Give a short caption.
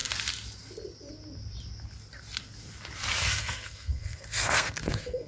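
A dove cooing faintly in low, wavering notes, on and off. Louder rustling swells come through in between.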